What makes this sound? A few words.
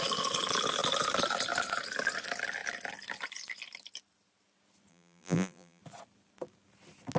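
liquid pouring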